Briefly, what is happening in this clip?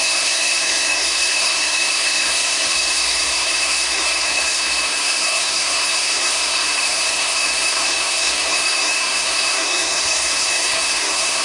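Black & Decker heat gun switched on.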